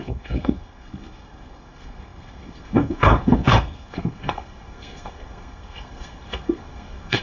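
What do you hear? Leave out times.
Motorcycle tyre being worked over an alloy rim by hand with tyre levers: an irregular run of metal clinks and knocks, with a few longer scraping stretches as the rubber bead is pushed and levered over the rim.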